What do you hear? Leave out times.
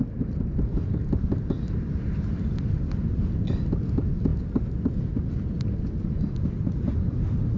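Wind rumbling steadily on the microphone.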